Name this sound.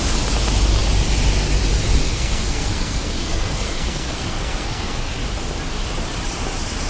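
rain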